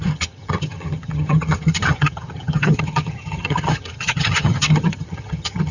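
Irregular clicks and light metallic taps from handling a switch-mode power supply's sheet-metal cover and a screwdriver, with a louder knock about two and a half seconds in.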